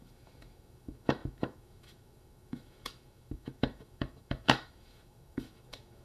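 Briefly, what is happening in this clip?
Clear acrylic stamp block knocking and tapping as it is inked on an ink pad and pressed onto cardstock: a run of irregular short taps.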